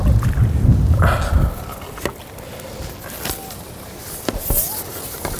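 Water splashing and sloshing for about two seconds as a hooked roach is drawn into a landing net at the water's edge, followed by a few light clicks and knocks.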